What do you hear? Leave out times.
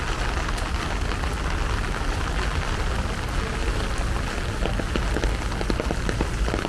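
Steady rain falling.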